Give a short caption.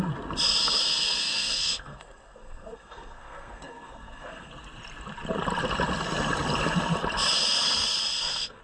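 A scuba diver's regulator breathing underwater.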